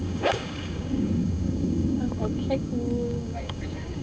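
A four iron striking a golf ball on a full swing: one short, sharp crack about half a second in, over a steady low rumble of the open air.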